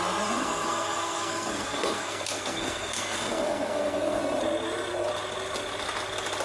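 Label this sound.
RC excavator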